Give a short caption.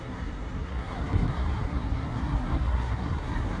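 Road traffic passing.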